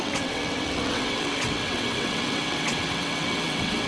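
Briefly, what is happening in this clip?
Shop vacuum running steadily, a continuous motor whine and rush of air.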